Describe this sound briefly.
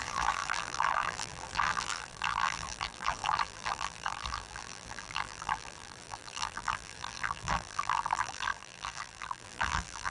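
Fast-flowing river water rushing and slapping against a kayak's hull right by the microphone.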